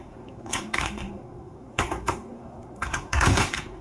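Typing on a computer keyboard: a few short bursts of keystrokes, the longest and loudest about three seconds in.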